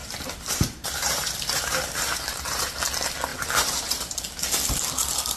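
Paper and plastic gift wrapping rustling and crinkling as it is pulled off by hand, with a few sharp clicks and taps.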